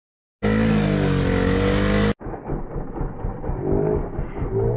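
A loud burst of motorcycle engine noise starts about half a second in and cuts off abruptly after a second and a half. Then comes a motorcycle riding along, a low engine rumble with steady throbbing wind buffeting on the helmet-camera microphone.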